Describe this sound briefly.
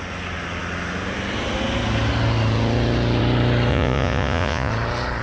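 Land Rover Defender 110 4x4 driving past through deep fresh snow.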